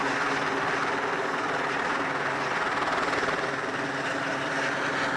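Helicopter flying low overhead, its rotor and turbine engine running loud and steady.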